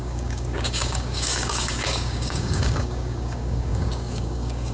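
Small slips of paper being handled and folded, a light rustling with a few short clicks and taps.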